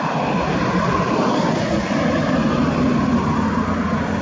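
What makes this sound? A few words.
diesel locomotive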